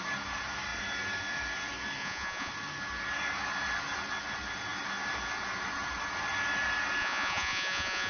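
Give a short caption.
Handheld hair dryer blowing on a dog's wet fur: a steady rush of air with a thin high motor whine, swelling and dipping slightly as the dryer is moved about.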